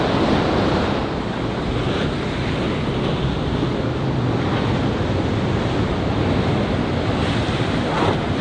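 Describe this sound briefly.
Breaking surf and wind buffeting the microphone, with the low drone of a boat's outboard motor faintly under it.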